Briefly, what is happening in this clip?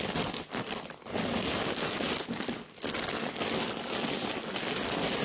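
Thin black plastic mailing bag crinkling and rustling as it is handled and opened.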